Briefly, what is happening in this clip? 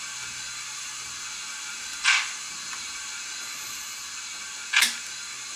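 Onboard sound decoder and small loudspeaker of a model steam locomotive standing still, playing recorded stationary steam-engine sounds: four short, sharp hissing or clanking sounds at uneven gaps over a steady faint hiss.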